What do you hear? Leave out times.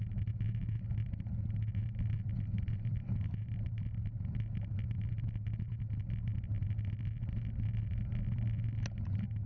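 Steady low drone of a moving motor vehicle, with a constant hum and road noise and a few faint clicks.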